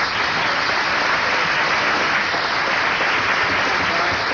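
Audience applauding steadily, welcoming a speaker who has just been introduced.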